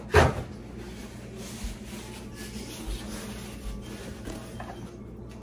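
Two quick knocks about a third of a second apart, like a door or cabinet shutting, followed by faint room tone with a low steady hum.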